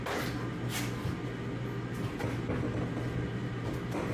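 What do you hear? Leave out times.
Kitchen clatter: pots, dishes and utensils knocking and clinking at irregular intervals over a steady low hum.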